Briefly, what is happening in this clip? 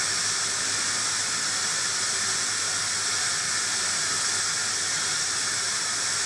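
Steady, loud hiss of television static (white noise), bright and high with an unchanging level, over a faint low hum.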